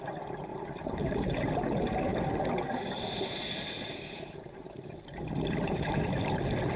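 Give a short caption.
Scuba diver breathing through a regulator underwater.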